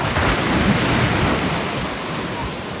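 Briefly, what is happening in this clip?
Small waves breaking and washing up the sand at the water's edge.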